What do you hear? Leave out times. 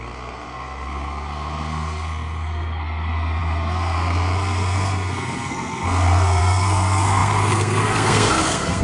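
Farm tractor engine running as the tractor drives toward the microphone, growing steadily louder.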